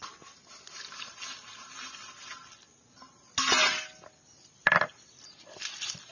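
Light clinking of a steel bowl and rustle of dry spice seeds, then two loud knocks and clatters on a stone grinding slab. Near the end, dried red chillies crackle as a stone roller starts crushing them on the slab.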